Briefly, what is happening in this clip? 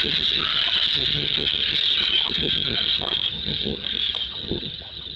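Night chorus of frogs croaking by a ditch.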